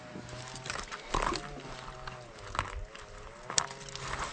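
Dogs howling, a faint, long, wavering howl that runs on without a break. Light clicks and rustles of berry bushes being picked come over it.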